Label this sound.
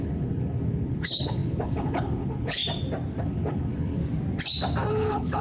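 starling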